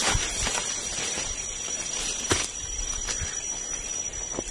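A steady, high-pitched shrill drone of forest insects, with footsteps crunching through dry leaf litter now and then.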